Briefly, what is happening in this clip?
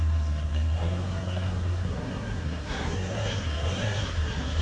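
Toyota Land Cruiser 200 Series V8 engine running at low revs as the four-wheel drive crawls over ruts and rocks, a steady low rumble.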